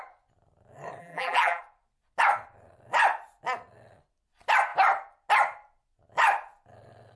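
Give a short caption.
A dog barking in rapid runs of four or five barks.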